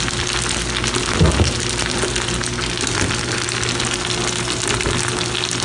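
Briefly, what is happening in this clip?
Onions and leftover cooked rice sizzling in oil in a frying pan, stirred with a metal spoon that knocks against the pan now and then.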